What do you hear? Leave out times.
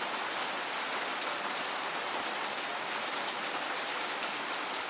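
Heavy rain falling steadily: a dense, even hiss with many separate drops ticking through it.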